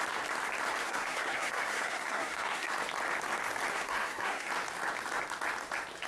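Audience applauding, a steady dense clapping of many hands that starts to die away at the very end.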